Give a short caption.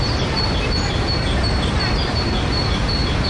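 Songbirds singing over a steady low background rumble.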